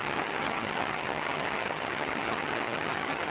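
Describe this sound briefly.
A large audience applauding.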